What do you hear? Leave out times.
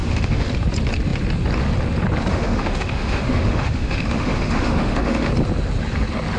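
Mountain bike riding fast down a rocky trail: wind buffeting the action camera's microphone in a steady rush, with the tyres crunching over stones and the bike rattling.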